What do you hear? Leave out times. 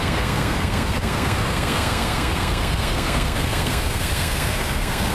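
Heavy storm-driven surf breaking and crashing over rocks in a loud, steady churning wash of water, with wind buffeting the microphone.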